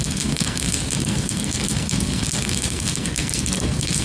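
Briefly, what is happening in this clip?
Bonfire crackling, with irregular sharp pops and snaps.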